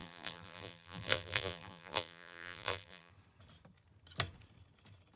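Metal screwdriver clicking and scraping against the plastic clip tabs on the stock fuel pump's top flange of a BMW 335i while prying to release them. Irregular sharp clicks come about every half second, loudest about a second in and again about four seconds in.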